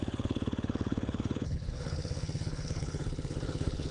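Dirt bike engine idling, a steady even putter; about one and a half seconds in its note changes abruptly and settles into a steadier, lower pulse.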